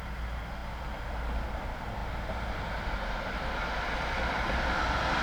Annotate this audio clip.
Soundscapes > Urban
Tascam DR680 Mk2 and two Audio-Technica U851